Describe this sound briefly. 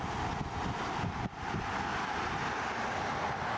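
Steady outdoor rushing noise of road traffic and wind on the microphone.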